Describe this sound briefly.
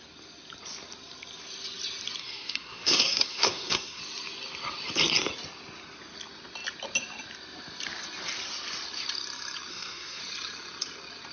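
Metal spoon clinking and scraping against a ceramic soup bowl, with liquid sounds from the broth.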